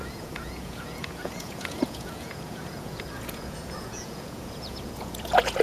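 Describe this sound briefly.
Birds calling.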